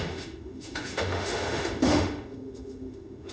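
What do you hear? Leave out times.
Kitchen clatter.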